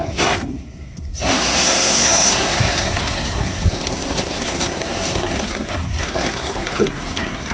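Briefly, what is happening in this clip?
Water or other liquid being poured and handled while cooking, with a few sharp clinks of utensils.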